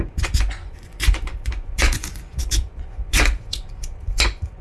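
Kitchen knife slicing a Korean white radish on a wooden cutting board: a series of sharp knocks as the blade goes through and strikes the board, at an uneven pace of roughly one every half second to a second.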